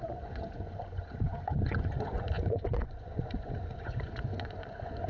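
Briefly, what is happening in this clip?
Muffled underwater sound from a submerged camera: a steady hum and a wash of water noise.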